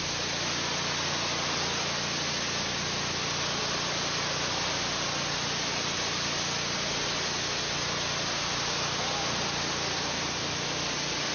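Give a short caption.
High-pressure water spray from a washer lance blasting a tiled tunnel wall: a steady loud hiss with a low steady hum underneath.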